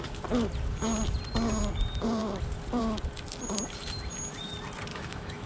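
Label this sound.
animal call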